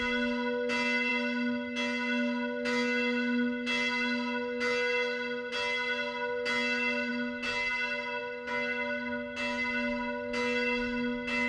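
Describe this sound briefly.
A single church bell swinging and ringing on its own.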